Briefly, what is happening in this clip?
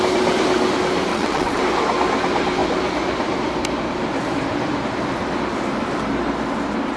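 Tobu 634 series 'Skytree Train' electric train approaching and passing close by, with a few sharp clicks as it nears.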